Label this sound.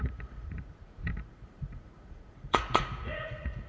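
airsoft gun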